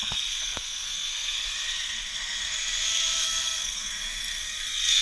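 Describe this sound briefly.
Zipline trolley pulleys running along the steel cable: a steady whirring whine over a hiss.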